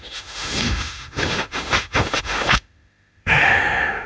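A run of close rubbing and scraping noises, like something handled or rubbed right at the phone's microphone, for about three seconds, then a breathy exhale that fades out near the end.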